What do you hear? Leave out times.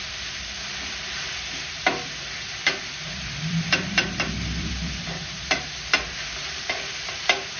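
Ground turkey breast frying with a steady sizzle on a hot griddle, while a spatula scrapes and taps against the griddle top in sharp, irregular clicks through most of it.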